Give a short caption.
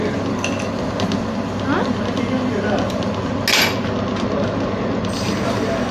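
Metal clinks and clicks as an ebonite pen blank is fitted into a small lathe's chuck and tightened with a chuck key.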